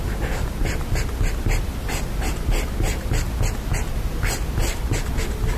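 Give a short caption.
Marker pen tip scratching across sketchbook paper in quick, short strokes, filling in colour.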